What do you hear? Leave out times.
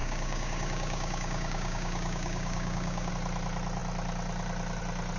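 John Deere 3028 EN's Yanmar three-cylinder 1.3-litre water-cooled diesel engine idling steadily, heard close up at the open engine bay. It sounds somewhat noisy because the engine has run only about 5 hours and is not yet run in.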